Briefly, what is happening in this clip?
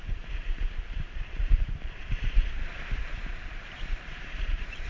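Wind buffeting the microphone of a camera on a moving bicycle, with an uneven low rumble and a steady rushing hiss.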